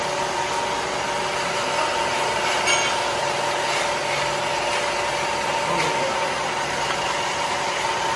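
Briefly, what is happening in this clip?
Hydraulic press's electric motor and pump running steadily with a constant whining hum.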